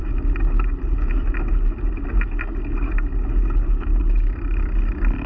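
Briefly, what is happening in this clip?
Steady wind rumble on the microphone and tyre noise from a bicycle riding over a rough asphalt trail, with frequent small irregular rattling clicks.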